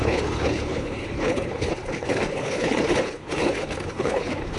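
Motorcycle engine running while riding along a dusty, rough dirt road, with a steady low hum that drops away after about a second.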